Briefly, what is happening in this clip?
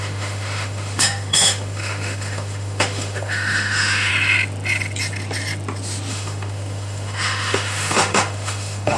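A pencil scratching on paper on a table while drawing, with a few sharp taps and knocks. A steady low hum runs underneath.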